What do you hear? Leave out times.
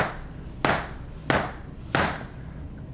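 A mallet striking a man's hips and lower back as a chiropractor works to hammer the hips back into place.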